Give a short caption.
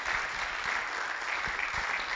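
Audience applauding in a hall.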